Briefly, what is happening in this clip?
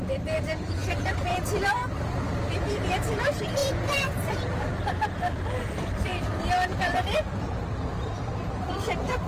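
Auto-rickshaw engine running with a steady low drone, heard from inside the open cabin while riding.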